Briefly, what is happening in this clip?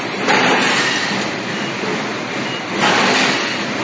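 EKO ES2508 all-electric servo press brake, driven by servo motors with no hydraulics, working through a run of small sheet-metal bends.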